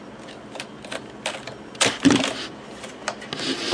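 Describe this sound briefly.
A baby's hands pressing and slapping the keys of a computer keyboard: scattered, irregular key clicks.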